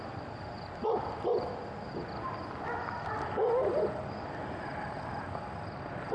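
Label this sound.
dog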